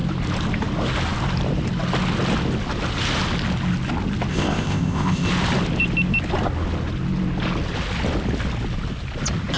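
Jet ski engine running at a low idle, a steady hum, with wind and water noise on the microphone. Three short high beeps come about five and a half seconds in.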